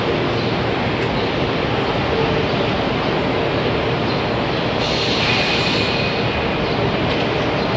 Milan, Italy - Milan Central Station
Noisy Station - distorted. Stereo mic sony walkman